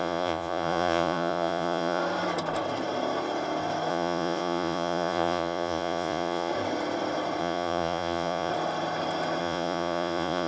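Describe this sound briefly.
Opel Astra OPC rally car's engine running hard under load, heard from inside the stripped cabin, with gear and road noise.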